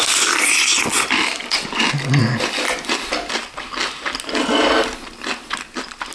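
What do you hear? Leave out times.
Biting and chewing crispy fried chicken close to the microphone, the breading crunching.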